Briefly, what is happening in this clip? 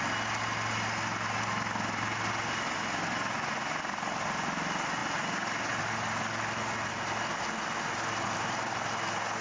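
Two AgustaWestland AW159 Wildcat helicopters running on the ground with rotors turning: a steady, loud rotor and turbine roar with a high turbine whine that rises slightly.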